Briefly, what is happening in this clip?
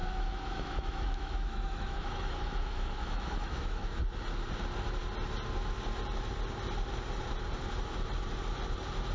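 Go-kart engines running flat out, heard from on board one kart while racing others. The engine pitch rises and falls with speed through the corners.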